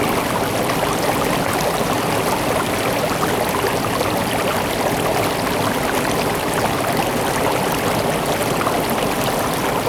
建農里, Taitung City - Small streams
Small streams
Zoom H2n MS+XY
Taitung County, Taiwan